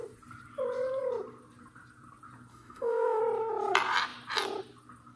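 Mother cat meowing three times in drawn-out calls, the second bending up and then down in pitch, followed by two short breathy, hiss-like sounds close together about four seconds in.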